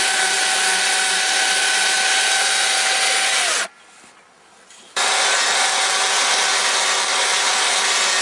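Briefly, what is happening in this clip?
Stihl chainsaw running at high revs, its chain cutting into a round log to carve a notch.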